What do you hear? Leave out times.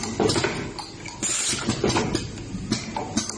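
Irregular clicks and knocks with short hissing bursts from an automatic USB cable soldering machine as cables are loaded into its fixture.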